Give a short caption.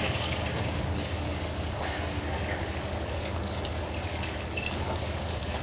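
Diesel engines of high-reach demolition excavators running with a steady low hum, over scattered cracking and clatter of concrete and debris being broken off the building.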